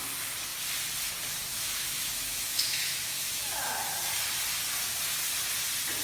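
Garden hose spraying a steady hissing jet of water onto an elephant's back.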